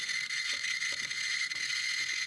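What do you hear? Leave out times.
Handheld Geiger counter clicking rapidly beside a piece of uranium ore bearing carnotite: the fast clicking is the sign of a count rate in the thousands of counts per minute.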